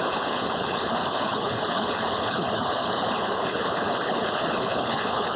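Steady rushing of a waterfall and its stream running over rocks, an even, unbroken wash of water noise.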